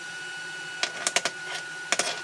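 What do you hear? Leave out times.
TIG welding arc on a small steel bracket: a steady hiss with a thin, high, even whine, held for long stretches.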